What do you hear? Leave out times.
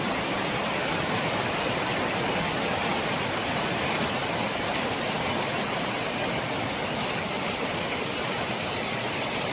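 Stream water rushing steadily, a continuous hiss with no distinct splashes.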